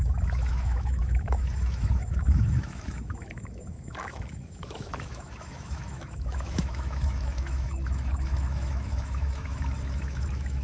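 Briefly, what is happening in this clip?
Shallow floodwater swirling and draining down a street drain through a small whirlpool.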